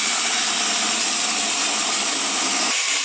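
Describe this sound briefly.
Electric angle grinder with a thin cut-off wheel cutting through quarter-inch stainless steel plate: a loud, steady grinding hiss over the motor's whine.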